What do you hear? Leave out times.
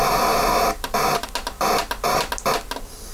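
FM static hiss from a Sony CDF-760 boombox's radio tuner as it is stepped up the band with the tuning button.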